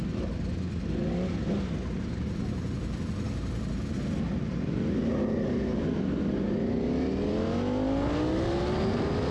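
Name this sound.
motorcycle engine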